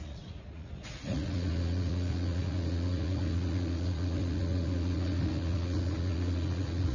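Yamasu mini pressure washer's electric motor pump starts about a second in and runs steadily with a low hum, with a steady hiss over it.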